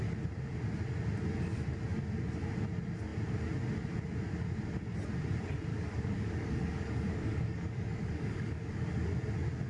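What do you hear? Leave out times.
Steady engine and airflow noise inside the cabin of a Boeing 787 Dreamliner, heard from a window seat over the wing: mostly a deep rumble with a faint steady hum.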